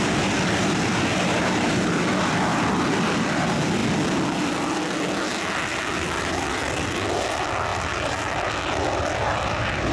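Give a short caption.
Panavia Tornado RB199 jet engines at full power on departure, a loud steady roar.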